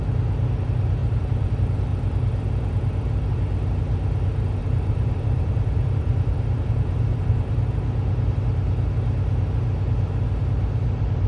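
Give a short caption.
An engine idling with a deep, steady rumble that does not change.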